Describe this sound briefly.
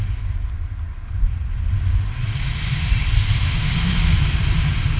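Wind rushing over an action camera's microphone in flight under a tandem paraglider: a steady low rumble.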